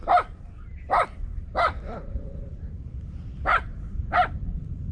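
A dog barking at donkeys in short, sharp barks: three quick barks, a pause, then two more.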